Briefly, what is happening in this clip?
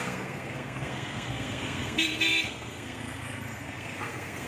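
Street traffic.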